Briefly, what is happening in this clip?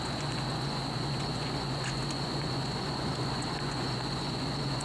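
Burning Ford F350 pickup truck crackling and popping from a distance.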